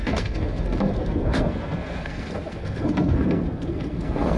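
Wind buffeting the microphone over rough, rumbling noise of water against a small boat's hull, with a few sharp slaps in the first two seconds. The sound cuts off abruptly near the end.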